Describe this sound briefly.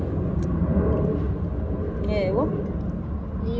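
A steady low outdoor rumble, like distant road traffic, runs throughout.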